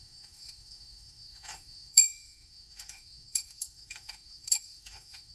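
Metal pushrods clinking together as they are drawn one by one out of a Ford 385-series V8's cylinder head and bunched in the hand: about a dozen sharp, irregular clinks, the loudest about two seconds in. Crickets chirp steadily behind.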